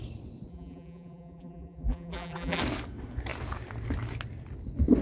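A person's footsteps on grass and soil, with rustling, starting about two seconds in after a quiet stretch; the loudest step comes about three seconds in.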